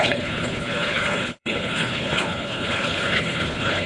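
Water being poured into a steel cooking pot on a lit gas burner, a steady splashing hiss. The sound drops out briefly about one and a half seconds in, then carries on at the same level.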